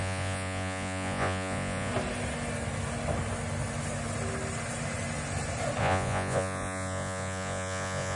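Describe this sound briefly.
Komatsu hydraulic excavator's diesel engine running steadily as the machine tracks and works its boom, with a few sharp knocks and cracks along the way.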